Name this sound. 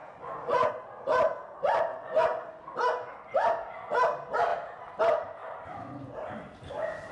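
dog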